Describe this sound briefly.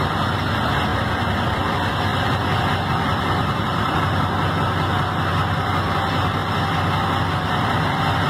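Kenworth T800 semi tractor's diesel engine idling steadily.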